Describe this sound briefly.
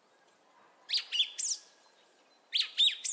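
Songbirds chirping.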